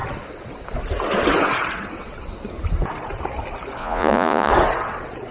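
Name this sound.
water splashing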